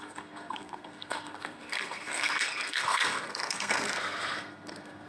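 Toy tractor being pushed by hand up a ridged pad ramp: its wheels scrape and rattle over the ridges, with scattered clicks and two sharp knocks around the middle.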